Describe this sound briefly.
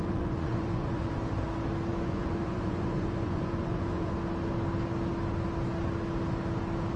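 Heavy diesel engines running across several cuts. First a steady run.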